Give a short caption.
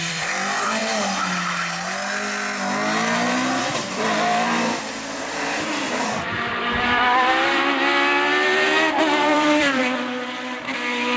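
Hillclimb race cars' engines at full throttle, revving up and dropping back with each gear change.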